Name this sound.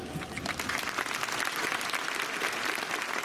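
crowd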